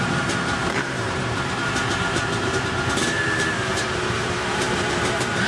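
Many enduro dirt-bike engines running at once, idling and blipping their throttles in a dense overlapping din, with a sharp knock about half a second in.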